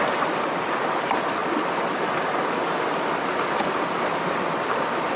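River water flowing steadily, with one sharp click about a second in.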